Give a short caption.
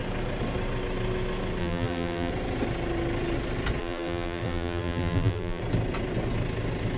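Case Farmall 75 C tractor's diesel engine running, heard from inside the cab, its revs rising and falling as the front loader lifts and carries a round bale. Occasional clanks and rattles come from the loader and cab.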